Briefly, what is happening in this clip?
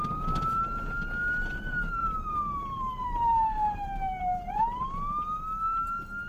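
Emergency vehicle siren sounding a slow wail: each cycle rises quickly.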